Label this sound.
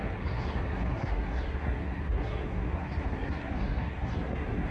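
crow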